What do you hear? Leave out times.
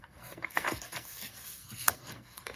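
Paper handling: the pages of a spiral-bound planner being flipped and a cash envelope organizer's paper envelopes being shuffled, a string of soft rustles, light taps and scrapes.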